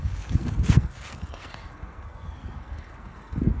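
Low thumps and knocks from a handheld phone being jostled as a stick is thrown, with one sharp loud knock about a second in, then quieter handling noise.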